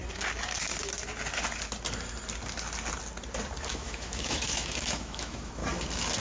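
Plastic ramen packets crinkling and rustling as seasoning is shaken into an aluminium pot, with scattered light clicks. Near the end comes one short, loud, low pitched sound, like a brief hum or coo.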